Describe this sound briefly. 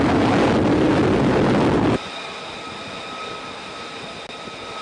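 F-35C Lightning II jet engine noise on an aircraft carrier flight deck.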